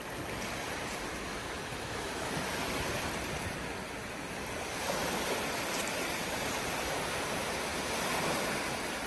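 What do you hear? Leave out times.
Calm sea surf.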